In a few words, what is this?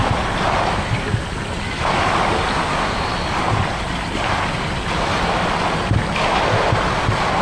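water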